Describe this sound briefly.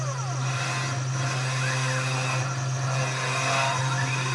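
3020 desktop CNC router running an engraving job. The spindle motor hums steadily. The stepper motors whine in tones that rise, hold and fall with each move as the axes speed up and slow down.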